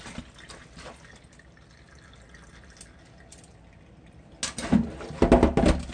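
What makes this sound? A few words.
water tap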